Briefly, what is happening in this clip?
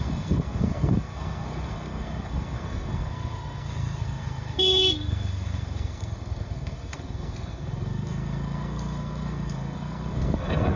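Motorbike running along a road, a steady low engine and road rumble with wind on the microphone.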